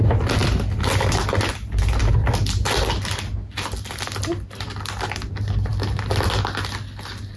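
Foil wrapper of a Pokémon trading-card booster pack crinkling with irregular crackles as it is worked open by hand.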